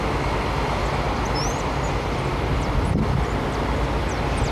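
A steady low mechanical rumble, with one short low thump about three seconds in and a few faint high chirps above it.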